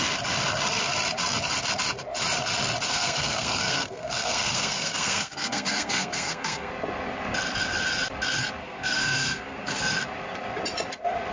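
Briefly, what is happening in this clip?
Hand-held turning chisel scraping the inside of a wooden bowl as it spins on a wood lathe, with the lathe running. The cut is continuous but broken by many short gaps where the tool comes off the wood.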